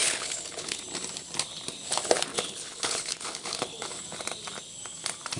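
Thin plastic packet crinkling while dry green gram pours from it into a plastic bowl of split pulses, with many small ticks of falling grains. The loudest crinkle comes right at the start.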